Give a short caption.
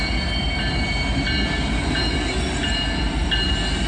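Norfolk Southern diesel locomotives running past at low speed, their engines giving a heavy, steady rumble.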